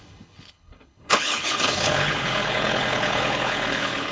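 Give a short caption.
Footsteps and two sharp thumps of a car door.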